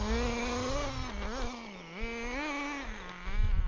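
Two-stroke nitro (glow) engine of an HSP Warhead RC buggy revving up and down as the car is driven, its high-pitched whine rising and falling with the throttle several times.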